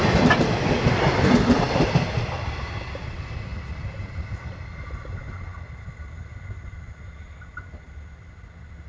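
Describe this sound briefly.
Rovos Rail passenger carriages rolling past close by, their wheels clattering rhythmically over the rail joints.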